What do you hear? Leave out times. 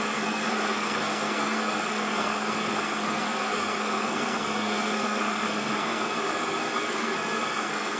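Countertop blender running steadily at full speed, puréeing a green pea cream sauce, with a loud, even motor whine.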